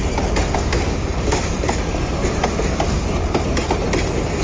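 Loaded freight train's boxcars rolling past close by: a loud, steady low noise of wheels on rail, with irregular clicks and clanks from the wheels over rail joints and the couplings.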